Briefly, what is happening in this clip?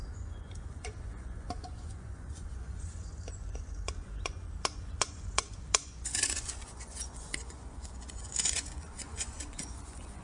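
Scattered sharp clicks, knocks and clinks of hand work, with clusters of them here and there, over a steady low rumble.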